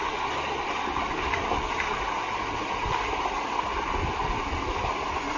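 Small cascade waterfall on a river, water rushing steadily.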